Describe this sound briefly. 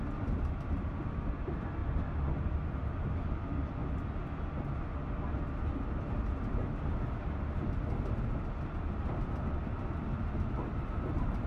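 JR Shikoku 8000 series electric train running, heard from on board: a steady rumble from the wheels and running gear. Over it sits a faint whine that slowly rises in pitch, from its Toshiba GTO inverter drive.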